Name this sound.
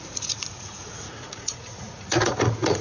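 ratchet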